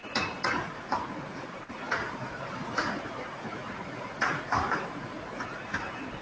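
Chalk writing on a blackboard: faint, short, irregular taps and scratches as the words are written out by hand.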